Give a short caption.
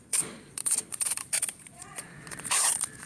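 Clear adhesive tape being pulled off its roll in short, irregular rips, with thin plastic wrap crinkling as it is taped down.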